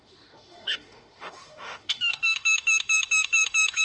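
Javan myna (jalak kebo) calling: one short note about a second in, then a rapid run of repeated ringing notes, about five a second, that stops near the end.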